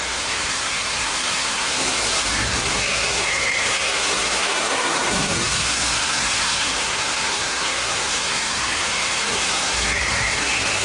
Kiefholzbrücke, Berlin - traffic under bridge, rain
traffic heard under bridge (Kiefholzbrücke)
(Sony PCM D50 internal mics 120°)